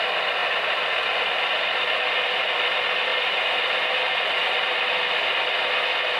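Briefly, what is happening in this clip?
HO-scale model train of three BLI Paragon2 Union Pacific AC6000CW locomotives running past on the track, with a steady mechanical running noise from the moving models.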